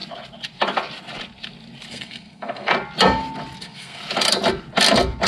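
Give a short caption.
Hand ratchet clicking in short runs as a bolt is run in.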